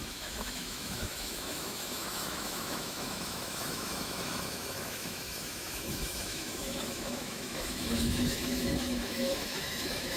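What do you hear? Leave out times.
Narrow-gauge steam locomotive hauling coaches slowly over a street level crossing, wheels clattering on the rails with some steam hiss.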